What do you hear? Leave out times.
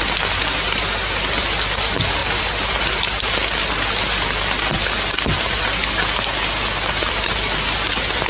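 Rain falling on forest foliage: a steady hiss with frequent sharp taps of drops scattered throughout.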